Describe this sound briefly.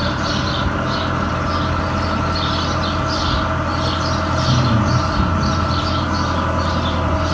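Fiat 766 DT tractor's diesel engine running steadily while its O.S.M.A. side-arm mower works, a constant low drone with a steady whine above it. Birds chirp repeatedly in short bursts over it.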